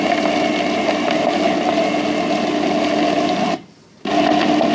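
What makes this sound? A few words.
blender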